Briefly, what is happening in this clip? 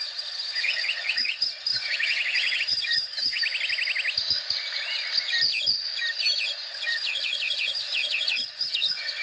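Tropical rainforest chorus: a steady high-pitched insect drone.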